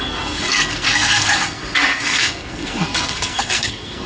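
Irregular light clinks and knocks of hard objects, a handful of separate strikes spread unevenly over a few seconds.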